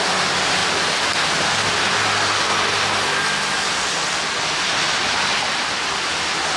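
Steady rain falling, an even hiss, with a single sharp tick about a second in.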